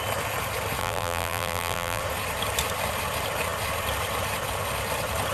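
Niche Zero coffee grinder, with 63 mm conical burrs, grinding a 10 g espresso dose: a steady motor hum under a dense, even grinding noise.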